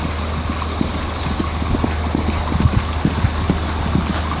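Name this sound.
horse hooves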